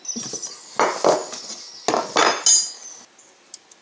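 A metal hand tool clinking against a 1937 Scott motorcycle engine: a handful of sharp metallic knocks with brief ringing, in two groups about a second apart.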